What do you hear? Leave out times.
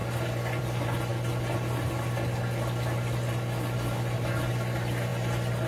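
Whirlpool WTW4816 top-load washer draining: the drain pump hums steadily as the wash water is pumped out of the tub.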